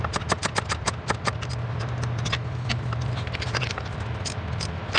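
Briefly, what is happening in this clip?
Hand ratchet wrench clicking in quick runs as nuts are tightened onto steel studs of a transmission-support bracket, with a steady low hum underneath.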